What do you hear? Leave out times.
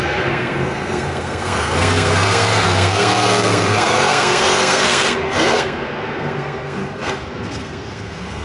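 Monster truck's supercharged V8 revving hard over and over, its pitch rising and falling with the throttle.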